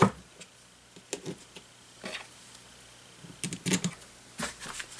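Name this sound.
cordless drill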